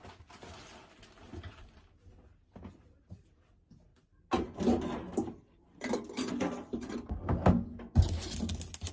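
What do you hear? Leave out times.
Water running from a kitchen tap, with a few brief pauses and clinks. Later it gives way to irregular clatter and knocks of kitchen items being handled.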